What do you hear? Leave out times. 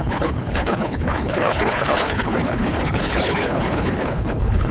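Steady wind buffeting the microphone over the engine and tyre noise of a vehicle driving along a paved road.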